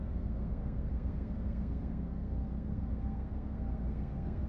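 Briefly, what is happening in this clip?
Steady low rumble of ship engines and machinery, with a faint high whine coming and going over it.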